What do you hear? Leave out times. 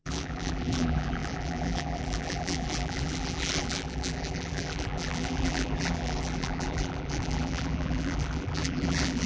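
Pencil scratching and rubbing in short strokes across the surface of a polystyrene foam block as an outline is sketched, over a steady low background rumble.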